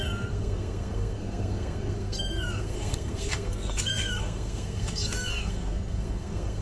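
Young kittens meowing: four short, high-pitched calls, each rising and then falling in pitch, with a couple of faint clicks between them.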